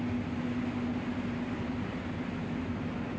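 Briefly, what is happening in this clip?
Steady drone of a bus engine heard inside the cabin, with a constant hiss of heavy rain and tyres on the wet road.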